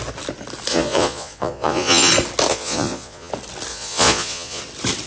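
Plastic shrink wrap being slit and torn off a cardboard box, crinkling in irregular bursts, loudest a little over one and a half seconds in.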